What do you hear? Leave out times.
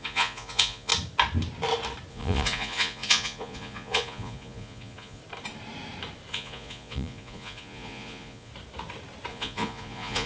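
Small screws being worked out of a 3D printer's metal mainboard cover, with irregular small clicks, taps and scrapes of metal on metal.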